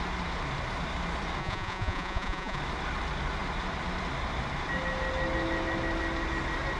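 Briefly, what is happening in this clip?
Railway station background with a steady low rumble of trains.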